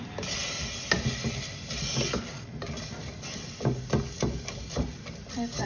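Sliced shallots, chili and ginger sizzling in a hot, dry stainless steel pot, being browned before any oil goes in. From about four seconds in, a wooden spoon stirs them, with short knocks against the pot.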